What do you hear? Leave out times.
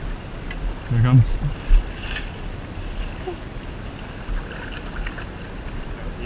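Shallow stream water sloshing as people wade and sweep dip nets through it, with a few low thumps.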